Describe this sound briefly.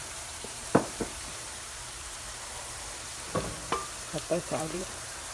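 Steady hiss of potatoes frying in oil.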